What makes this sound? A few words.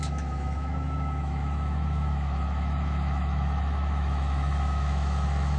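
tractor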